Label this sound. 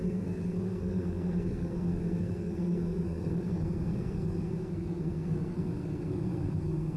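drone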